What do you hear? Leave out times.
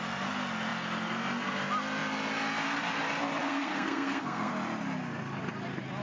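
Pickup truck engine revved hard at full throttle as the truck races across a dirt track.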